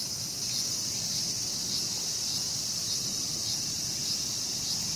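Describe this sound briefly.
Cicadas buzzing in a steady chorus: a continuous high-pitched drone with a fine, fast pulse, easing off slightly in loudness over time.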